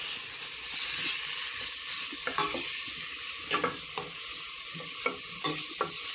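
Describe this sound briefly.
Chopped onion and garlic sizzling in oil in a stainless steel pot, frying as the aderezo base, with a spoon scraping and knocking against the pot as it is stirred.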